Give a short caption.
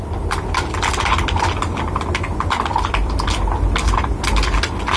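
Close-up eating sounds of grilled chicken eaten by hand.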